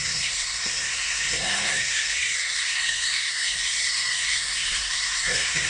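A steady, high hissing whir at an even level, with a brief voice about two seconds in and again near the end.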